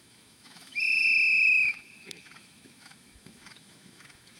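A whistle blown once: a steady, loud high note lasting about a second, starting about a second in.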